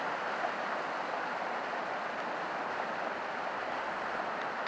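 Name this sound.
rushing water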